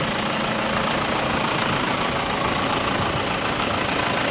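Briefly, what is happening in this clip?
Toyota Hilux 3.0 D-4D turbodiesel engine running at low revs as the truck reverses slowly down a boat ramp.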